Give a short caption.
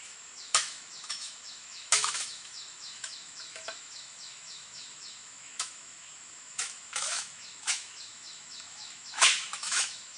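Machete working bamboo.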